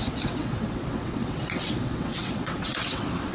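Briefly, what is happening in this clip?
Small servo-driven plastic quadruped robot's feet tapping on a hard tile floor as it walks.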